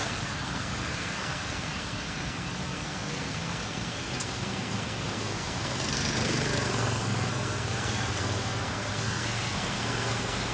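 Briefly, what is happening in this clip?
Road traffic.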